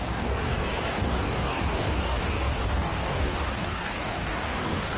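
Steady rushing of a rain-swollen river running fast and high in its concrete flood channel, mixed with falling rain.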